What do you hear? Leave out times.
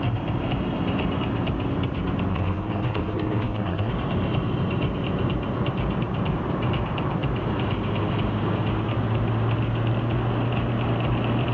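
Car driving downhill, heard from inside the cabin: steady engine and road noise with a fine, fast rattle.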